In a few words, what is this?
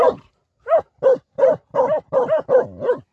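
dog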